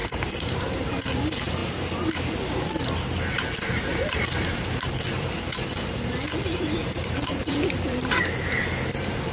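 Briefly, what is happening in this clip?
Kitchen knife chopping green beans on a wooden plank.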